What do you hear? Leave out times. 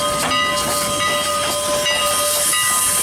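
Steam locomotive whistle blowing long, steady chords.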